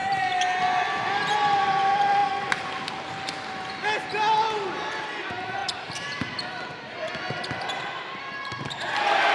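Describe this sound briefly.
Live gym sound of a basketball game: a basketball bounced on the hardwood court with sharp knocks, under shouting voices of players and spectators.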